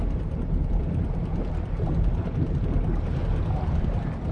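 Boat motor running steadily, a low even drone.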